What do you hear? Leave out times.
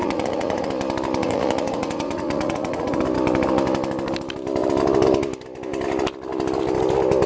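Husqvarna 235 two-stroke chainsaw running after a cold start.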